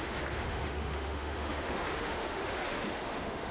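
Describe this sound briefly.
Sea waves washing against a rocky shore, with wind rumbling on the microphone.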